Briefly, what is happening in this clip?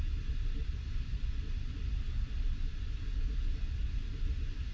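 Steady low rumble with a faint hiss inside a passenger train carriage while the train stands before departure.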